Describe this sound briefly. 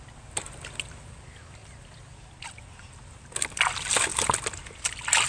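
Hands splashing and sloshing in shallow muddy water as fish are grabbed and rinsed, in bouts of busy splashing.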